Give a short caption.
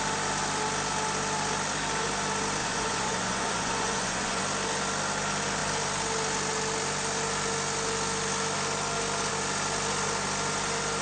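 Compact tractor's engine running steadily as the tractor drives slowly. A whine rides above it and wavers a little in pitch.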